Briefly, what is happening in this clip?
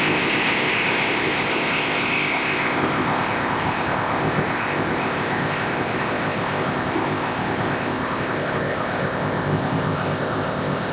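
Steady drone of popcorn production line machinery running: motors, fans and conveyor drives.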